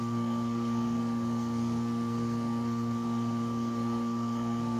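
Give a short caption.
Thermoforming machine running: a steady mechanical hum of several even tones from its motors and pumps, unchanging throughout.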